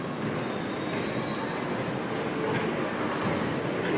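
Miniature ride-on train running along its track, a steady rolling noise from the small cars and wheels on the rails, with a faint steady whine partway through.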